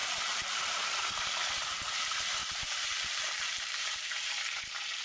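Hot sesame oil in a clay pot (mann chatti) sizzling steadily and loudly as curry leaves, green chilli, fenugreek and fennel seeds fry in it for a South Indian tempering. The sizzle eases slightly near the end.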